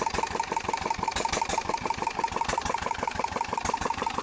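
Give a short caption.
Petter-type 16 HP single-cylinder diesel engine running steadily under load, belt-driving a tubewell water pump, with an even, rapid chugging beat.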